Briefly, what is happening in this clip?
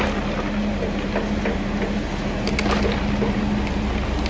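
Wet concrete pumped through a boom pump hose into a hopper on ICF blocks.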